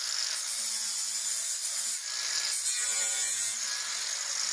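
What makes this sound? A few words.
angle grinder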